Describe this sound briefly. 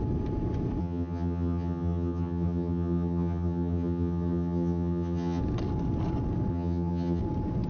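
Boeing 787 Dreamliner cabin noise: a steady low rumble of engines and airflow with a steady high whine running through it. A few faint clicks come late on.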